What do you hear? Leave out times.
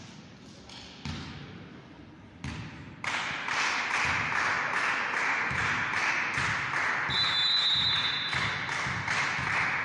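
Volleyball rally in an echoing sports hall: repeated ball hits and thuds.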